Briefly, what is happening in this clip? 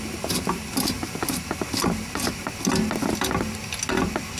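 Socket wrench on a universal-joint extension with a Torx bit, turning out the bolt that holds the vehicle speed sensor: faint, irregular metallic clicks and ticks, bunched in short runs.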